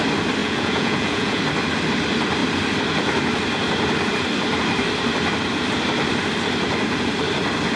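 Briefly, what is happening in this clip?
Empty coal hopper wagons rolling past with a steady rumble and rattle of wheels on rail.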